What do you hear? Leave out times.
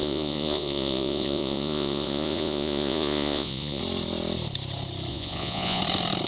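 Yamaha WR250 enduro bike's single-cylinder four-stroke engine running under load up a rocky trail, heard close from the rider's own bike. The engine note rises and falls with the throttle and dips briefly several times.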